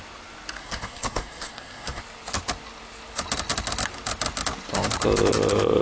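Computer keyboard typing: scattered key clicks, then a quick run of key presses as text is deleted with repeated Backspace presses. Near the end a louder, steady, low hum comes in for about a second and a half.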